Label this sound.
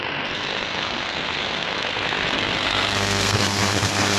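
radio static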